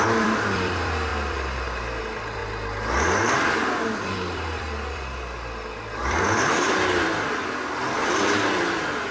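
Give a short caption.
GM 3.0 L Duramax inline-six turbodiesel free-revved in eight short blips, each rising and falling in pitch with a high turbo whistle sweeping along.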